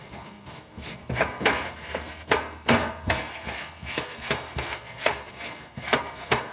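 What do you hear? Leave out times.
Hand mixing wholemeal flour and water into dough in a glass bowl.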